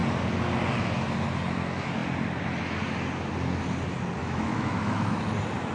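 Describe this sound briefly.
Road traffic from passing cars: a steady wash of tyre and engine noise.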